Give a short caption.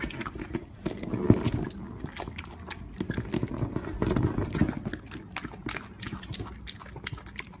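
Piglet chewing and smacking its wet mouth right at the microphone.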